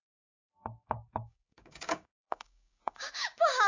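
Three quick knocks on a door about a second in, followed by a short click. A voice cries out near the end.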